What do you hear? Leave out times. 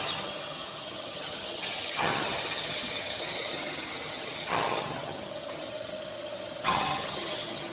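Pneumatic system of a plastic pipe belling machine cycling.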